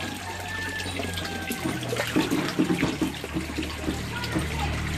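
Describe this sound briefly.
Pond water splashing and sloshing as a crowd of koi thrash at the surface around a hand in the water.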